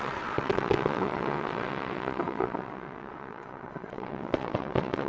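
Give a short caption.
Fireworks going off.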